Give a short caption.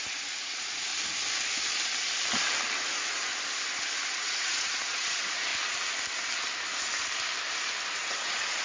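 Chicken sautéing in a pot of hot fat.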